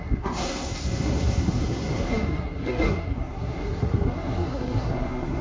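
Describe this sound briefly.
Enshū Railway electric train standing at a platform: a steady low equipment rumble.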